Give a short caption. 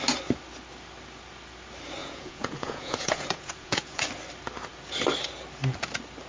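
Baseball cards being handled and laid down on a tabletop: faint scattered clicks and rustles of card stock sliding and tapping, in several short clusters.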